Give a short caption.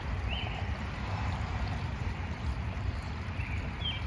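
A songbird singing two short phrases of about five quick down-slurred whistled notes each.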